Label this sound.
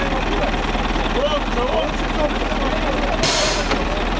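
engine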